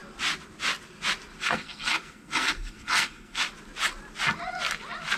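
Repeated short rubbing or scraping strokes, about two a second, in an even rhythm.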